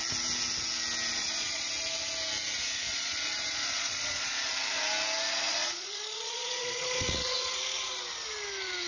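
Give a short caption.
ENZO 954 4-inch, 700-watt angle grinder with a cutting disc. After a few handling knocks it is switched on and whines up to speed.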